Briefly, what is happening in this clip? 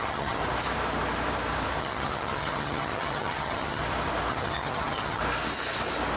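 Light scattered clicks of metal chopsticks and soft rustling of gloved fingers picking the bones out of a piece of braised cutlassfish, over a faint steady background hiss.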